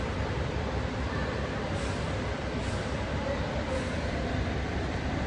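Steady engine and road noise of a moving bus, heard from inside the passenger cabin.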